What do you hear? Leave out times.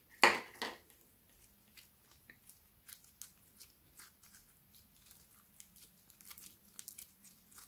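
Slime being poked, squished and stretched by hand: a run of small crackling and popping clicks.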